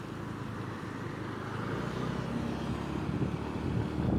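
Steady engine and road noise heard from inside a moving vehicle in traffic.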